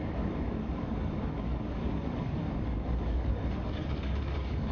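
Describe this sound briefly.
London Underground train running into a station platform: a loud, steady rumble of steel wheels on the rails.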